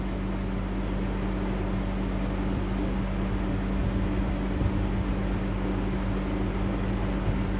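Steady hum of a running machine, with a constant tone and an even noise underneath, unchanging throughout.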